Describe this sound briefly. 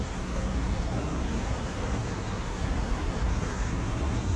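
Steady rushing noise of a river in flood running fast below.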